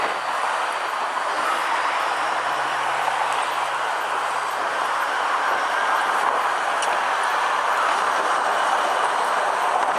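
Steady road and traffic noise heard from the open rear of a moving fire engine, with a faint low engine hum underneath.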